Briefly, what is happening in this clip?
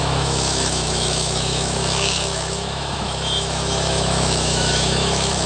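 Homemade stump grinder, a 13 hp Honda GX390 single-cylinder engine driving a toothed Blueshark cutting wheel, running steadily while the teeth chew into a birch stump, with wood chips spraying.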